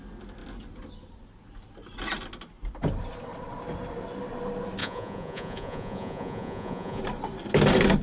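Wheelchair van's powered fold-out ramp deploying: a couple of clicks, then from about three seconds in the ramp's electric motor hums steadily as the ramp unfolds, ending in a loud thump as it comes down onto the pavement near the end.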